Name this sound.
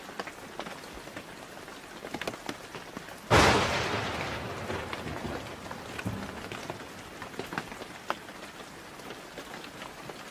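thunderstorm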